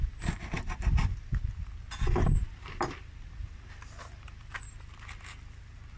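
A crusty sesame bun being gripped and squeezed by hand, the crust crackling and rustling with dull thumps. It is busiest in the first three seconds, then settles to a few small crackles.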